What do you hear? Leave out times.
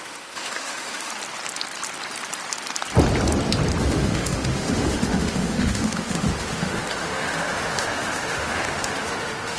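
Steady rain falling and pattering.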